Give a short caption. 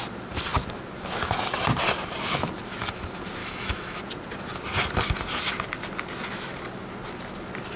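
Hands handling an Apple Watch sport band's cardboard and paper packaging.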